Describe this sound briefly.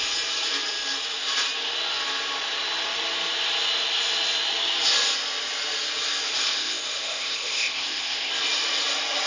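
Circular saw running under load, ripping one long continuous cut through a thin plywood board along a straight-edge guide, trimming a homemade track-saw jig's base to the blade line.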